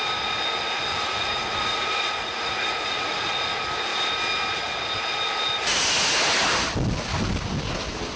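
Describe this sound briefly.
F-35B jet engine running.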